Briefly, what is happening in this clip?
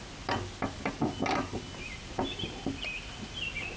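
Wrench and socket tightening a lawn mower blade bolt: scattered metallic clicks and knocks at irregular spacing. Birds chirp faintly now and then.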